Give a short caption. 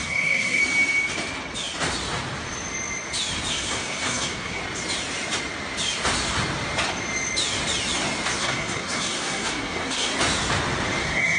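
3D EPS panel wire-mesh welding line running.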